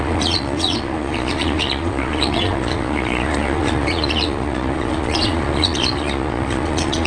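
Birds chirping in many short, repeated calls over a steady low hum.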